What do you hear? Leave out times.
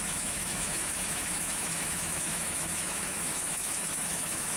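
Hard rain falling steadily on tree leaves, an even hiss with a few sharp single drops tapping close by.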